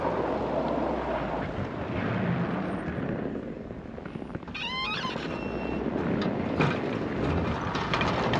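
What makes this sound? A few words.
plow truck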